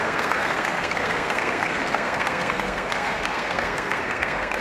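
Arena crowd applauding a won point in a table tennis match: steady, dense clapping that begins to die away near the end.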